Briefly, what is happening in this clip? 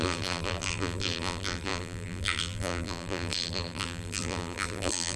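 Spoons and chopsticks clicking and clinking against bowls and a pan during a meal.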